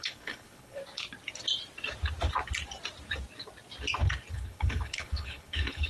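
Close-miked chewing and mouth sounds of a person eating chicken and rice by hand: irregular wet clicks and smacks, with soft low thuds now and then.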